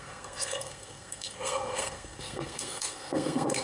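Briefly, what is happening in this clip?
Someone eating ramen noodles with chopsticks: a few sharp clicks of the chopsticks against the bowl and the mouth sounds of eating.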